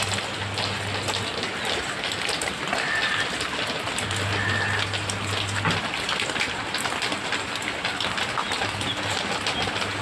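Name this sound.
rain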